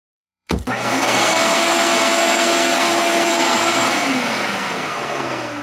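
Shop vac hooked to the bandsaw's dust port, switched on about half a second in and running steadily with a high whine. Near the end it is switched off and winds down, its pitch falling as it fades.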